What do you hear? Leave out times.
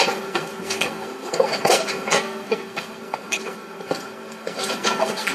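Plastic motor cover of a Tiger 8/25 Turbo air compressor being fitted back on by hand.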